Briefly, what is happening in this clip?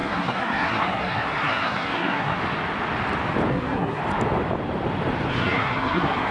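Jet airliner engines heard as a loud, steady rushing noise.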